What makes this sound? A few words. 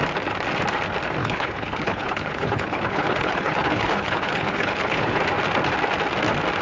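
rain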